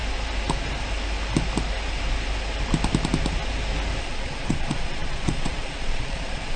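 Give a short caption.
Computer mouse clicking, single clicks and quick runs of four or five, over a steady low hum and hiss.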